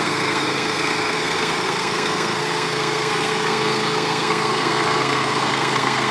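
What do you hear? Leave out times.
The 21 HP Briggs & Stratton engine of a riding lawn mower running steadily.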